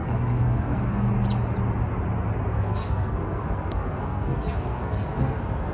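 Street ambience at dusk: a steady rush of traffic noise with a low hum, and a bird's short high chirp repeating about every second and a half.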